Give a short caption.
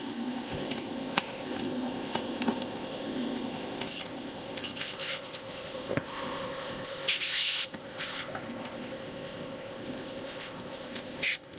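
Several hissing blasts from a compressed-air blow gun clearing chips off a horizontal mill's fixture base.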